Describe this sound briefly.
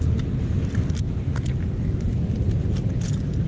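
Mussel shells clicking and crackling irregularly as clusters are pulled off the rock by gloved hands and dropped into a bucket, over a steady low rumble of wind and surf.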